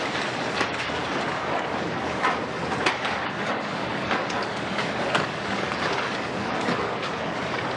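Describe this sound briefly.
Diesel engines of two high-reach demolition excavators, a Liebherr 974 and a Hitachi 870, running with a steady hum while their attachments break up a concrete building. Concrete crunches and rubble falls in frequent cracks and clatters.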